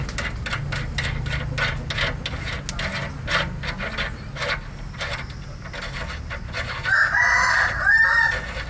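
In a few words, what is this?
wrench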